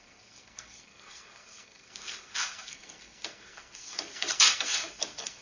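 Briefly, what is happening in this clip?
Thin wooden strips being handled and pressed around a heated metal bending pipe: scattered taps, knocks and scrapes of wood against wood and metal.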